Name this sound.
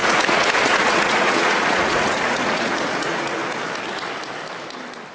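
applause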